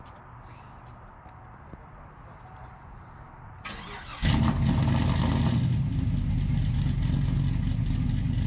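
A Chevrolet Silverado's 402-cubic-inch stroker V8 with an aftermarket cam cranks briefly about three and a half seconds in, catches, and settles into a loud, steady idle. Before it starts there is only a faint steady hum.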